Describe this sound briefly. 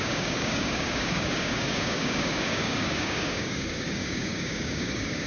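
Reservoir bellmouth overflow spillway in full flood: a steady, loud rush of water pouring over the rim and down the shaft.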